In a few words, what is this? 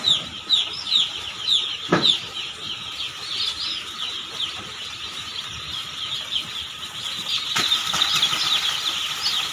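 chicks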